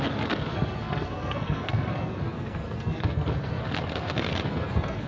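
Aerial fireworks going off in a dense, continuous barrage, many bangs and crackles in quick succession.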